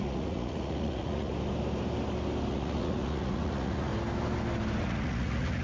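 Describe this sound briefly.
Jeep engine running steadily.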